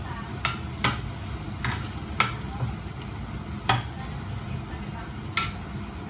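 A metal spatula stirring shredded chicken in broth in a stainless steel frying pan, with about seven sharp, irregular clinks of the spatula against the pan over a steady low sizzle.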